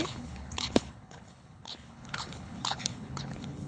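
Irregular light clicks and scuffs of footsteps in sandals on a concrete sidewalk, mixed with the rustle and knocks of a hand-held phone, with one sharp knock about a second in.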